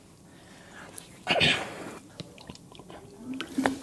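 A short, loud, breathy vocal burst, like a cough, about one and a half seconds in, then a run of small clicks and handling noises as a plastic water bottle is picked up and its cap worked.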